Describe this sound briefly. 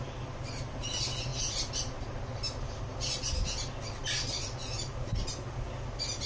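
Sun conure squawking.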